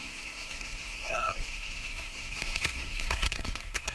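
Waterfall pouring steadily, heard through a waterproof camera housing that muffles it. From about three seconds in, falling water hits the camera directly in a run of sharp splashes as it goes under the cascade.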